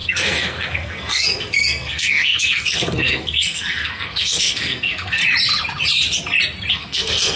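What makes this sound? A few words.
budgerigar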